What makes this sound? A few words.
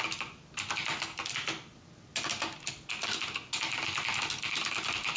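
keyboard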